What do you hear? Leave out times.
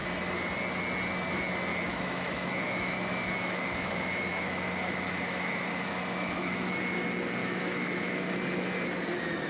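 Electrolux EKM3407R stand mixer running at speed 5 of 6.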